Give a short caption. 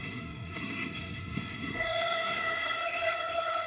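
Train running.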